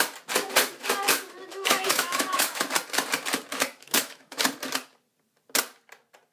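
Rapid plastic clicking and clattering of Nerf blasters and their parts being handled, dense for about five seconds, then a single sharp click near the end.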